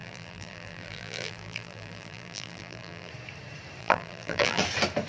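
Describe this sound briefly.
Chicken broth being tasted from a spoon for seasoning.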